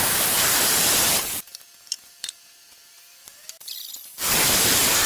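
Handheld electric circular saw cutting through a wooden board, two loud bursts of about a second and a half each, starting and stopping abruptly, with a quiet gap of a few seconds between them.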